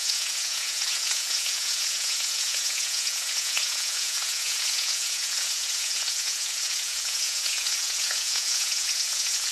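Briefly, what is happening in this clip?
Tortillas dipped in red chile sauce frying in olive oil in a nonstick skillet: a steady sizzle with fine crackling.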